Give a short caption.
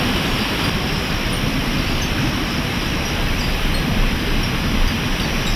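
Waterfall: heavy water plunging and crashing into a gorge in a steady rush.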